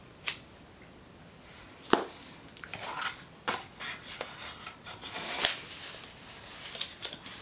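Eyeshadow palettes and their box being handled: scattered taps, clicks and rustles, the sharpest about two seconds in and just before six seconds.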